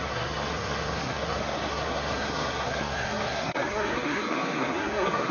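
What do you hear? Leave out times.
Engines of emergency vehicles idling at the roadside, a steady loud hum.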